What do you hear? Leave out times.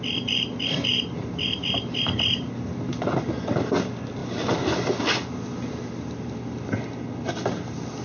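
Kittens playing on a wooden floor: irregular scuffles, taps and knocks of paws and toys against the floor and a cardboard box.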